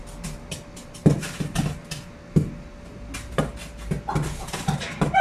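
Fireworks going off: a run of sharp pops and crackles, with two louder bangs about a second and a half and about two and a half seconds in. A short pitched sound comes near the end.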